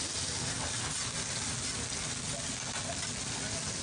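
Egg sizzling on a hot flat-top hibachi griddle, a steady hiss, while a metal spatula scrapes across the steel and clicks against it a few times as the egg is scrambled.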